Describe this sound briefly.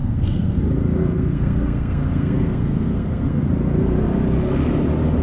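Honda Zoomer-X scooter's engine running while riding in traffic, its pitch drifting up and down as it speeds up and slows, over a steady rumble of road and traffic noise.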